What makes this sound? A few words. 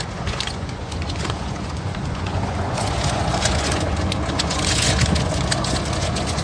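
kitchen utensils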